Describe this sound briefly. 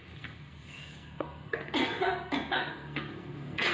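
Metal fork and plastic spoon knocking and scraping in a plastic bowl of noodles.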